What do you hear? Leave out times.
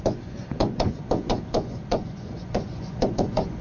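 A pen tapping and knocking against a writing board as words are written by hand.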